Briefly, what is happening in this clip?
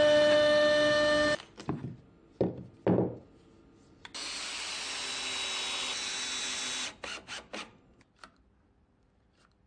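Knocks and clatter.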